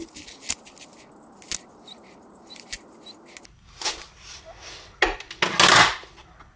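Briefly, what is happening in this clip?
Small clicks and ticks of a power cord, plug parts and hand tools being handled and worked.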